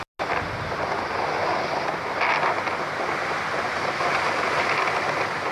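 Strong storm wind with rain, rushing through thrashing trees in a steady noise that swells now and then. The sound cuts out for an instant near the start.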